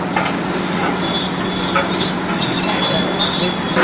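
Long metal ladles knocking and scraping against large metal cooking pots: light clinks with a thin metallic ringing, then one loud clank near the end. A steady low hum runs underneath.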